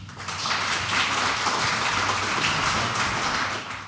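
Audience applauding in a lecture hall, starting about half a second in, holding steady, and fading out near the end.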